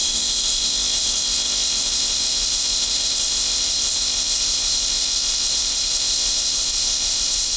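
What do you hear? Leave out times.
TIG welding arc at about 60 amps on thin-wall 304 stainless steel tube, a steady, even hiss with a faint underlying hum.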